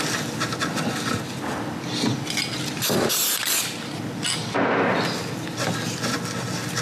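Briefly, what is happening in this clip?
Aerosol spray can spraying paint in several separate bursts.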